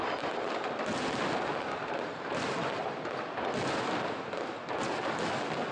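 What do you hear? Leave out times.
Aerial fireworks going off in a dense, continuous barrage: many shell bursts and crackles overlapping one another with no pause, at an even, loud level.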